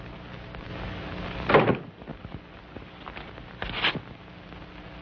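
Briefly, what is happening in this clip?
Hiss and low hum of an old optical film soundtrack, broken by a few brief knocks and rustles of handling.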